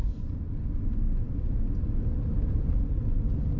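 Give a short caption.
Steady low engine and road rumble heard from inside the cabin of a moving Ford car.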